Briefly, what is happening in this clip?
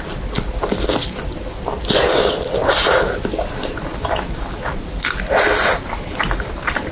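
Close-miked chewing and wet mouth sounds of a person eating thin-skinned Korean dumplings (mandu).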